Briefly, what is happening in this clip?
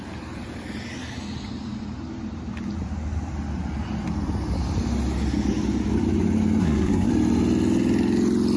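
A motor vehicle passing close by.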